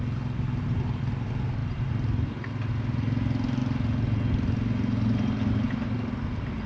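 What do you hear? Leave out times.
Cessna Citation XLS+ business jet's twin Pratt & Whitney PW545 turbofans running at taxi power as the jet turns on the runway.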